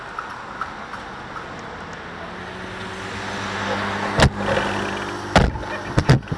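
A pickup truck driving past, its engine and tyres growing louder over a couple of seconds and then fading as it moves off. Several sharp knocks come close together near the end.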